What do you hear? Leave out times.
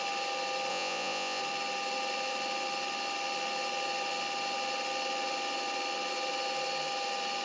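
Metal lathe running at 280 RPM, its four-jaw chuck turning while a 32 mm boring bar with a carbide insert takes a facing cut to skim the chuck's height blocks flat.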